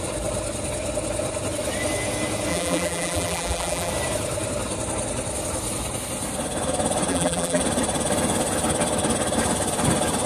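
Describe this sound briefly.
Compressed-air spray gun hissing as it sprays coating onto the inside of a brake-drum casting mould, over the steady running of an air compressor.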